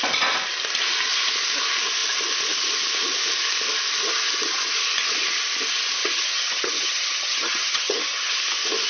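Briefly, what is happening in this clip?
Chicken pieces sizzling in hot oil in the non-stick bowl of a Moulinex Cookeo multicooker on its browning setting. A wooden spatula clicks and scrapes against the bowl as the pieces are stirred.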